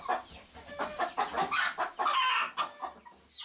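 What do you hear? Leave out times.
Several young domestic chickens clucking and squawking in a hen house while one is caught and held by hand, with wings flapping and straw rustling.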